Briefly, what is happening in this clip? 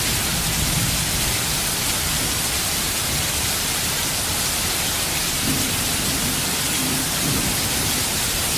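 Steady hiss of heavy rain, with several low rumbles that swell and fade.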